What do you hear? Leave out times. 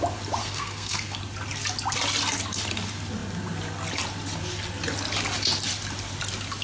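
Plaster of Paris splint slab being dunked and worked in a bucket of water, splashing.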